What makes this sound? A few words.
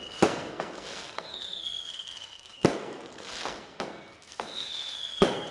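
firecrackers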